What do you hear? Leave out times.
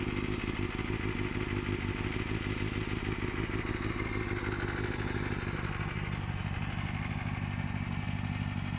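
2006 Kawasaki ZX-6R 636's inline-four engine idling steadily through a Yoshimura RS-5 slip-on exhaust.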